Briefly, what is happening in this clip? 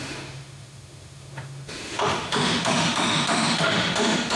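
Steel bracket being cut off at its weld.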